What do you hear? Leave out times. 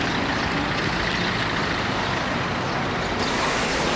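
Steady street traffic noise.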